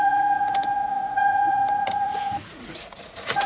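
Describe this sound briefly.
Keys jangling and clicking at a 2003 Toyota Highlander's ignition.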